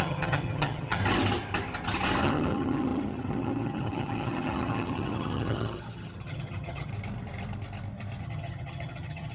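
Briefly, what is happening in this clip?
A car engine starting and revving.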